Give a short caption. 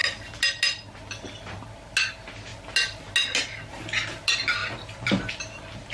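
Spoons and forks clinking and scraping on ceramic plates as two people eat: many sharp, irregular clinks over a steady low hum.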